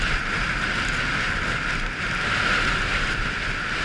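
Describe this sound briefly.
Wind rushing over the microphone of a camera moving downhill, mixed with the hiss of sliding over snow.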